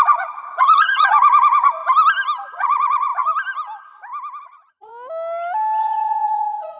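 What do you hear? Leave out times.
Animal calls.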